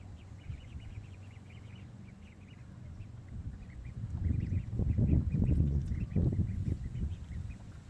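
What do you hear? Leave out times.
Ducks calling, with many short high-pitched calls scattered throughout over a steady low hum.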